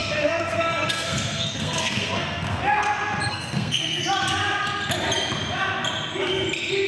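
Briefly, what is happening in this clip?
Live basketball play in a reverberant gym: a basketball bouncing on the hardwood floor, sneakers squeaking in short high squeals, and players calling out.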